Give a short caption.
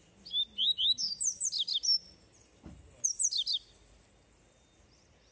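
Caged papa-capim (a Sporophila seedeater) singing.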